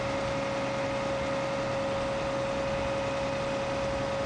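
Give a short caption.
Heavy diesel truck engine, likely a fire engine at the scene, running steadily at idle.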